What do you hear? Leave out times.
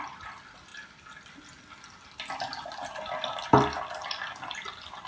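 A spoon scraping and pressing blended parsley, apple and ginger pulp through a small metal sieve, the juice dripping into a stainless-steel bowl. A few metal-on-metal knocks come through it.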